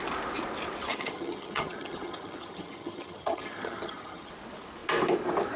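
Raccoons feeding on a wooden deck: a few sharp, separate clicks and knocks over a faint hiss, then a louder cluster of knocks about four and a half seconds in.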